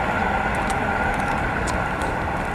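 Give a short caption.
EN57 electric multiple unit running past on curved track: a steady running noise with a high steady tone, slowly fading as the train moves away, with a few sharp clicks.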